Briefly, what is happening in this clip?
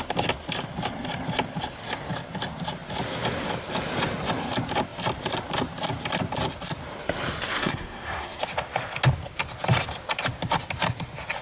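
Irregular small clicks, taps and rattles of hand tools and plastic car-interior parts being handled.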